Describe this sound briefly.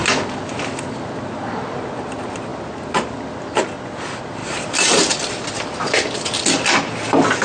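Scattered knocks, clicks and scrapes of a tape measure and pencil being worked on a wooden bench top.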